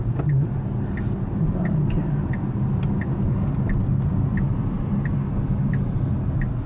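Turn-signal indicator ticking steadily, about three ticks every two seconds, over the low hum of a Tesla Model S cabin rolling slowly. A single louder click comes near the end.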